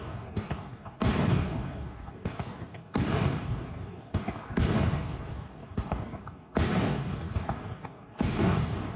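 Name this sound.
fireworks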